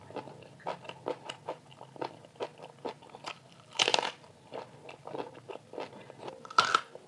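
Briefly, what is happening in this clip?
A person chewing mouthfuls of dal, rice and steamed cabbage close to the microphone: a steady run of small wet mouth clicks.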